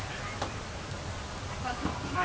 Kirchmöser Ost, at the garden, late summer, rural afternoon ambience, neighbours at work
(Sony PCM D50